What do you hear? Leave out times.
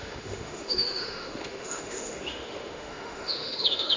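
Songbirds calling in the trees: a few short high chirps.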